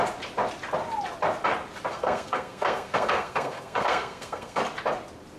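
A spatula stirring and scraping risotto in an enamelled pot, with quick knocks and scrapes about two or three times a second that stop about four and a half seconds in. This is the melting Parmesan being worked into the rice to make it creamy.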